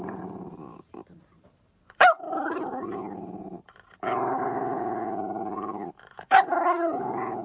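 Jack Russell terrier vocalizing in four long, drawn-out calls, each starting with a sharp high note that drops into a steady held, growly tone.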